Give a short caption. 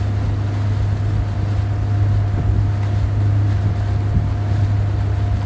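Motorboat engine running at a steady towing speed, heard from on board as a steady low drone with a faint high tone above it and wind on the microphone.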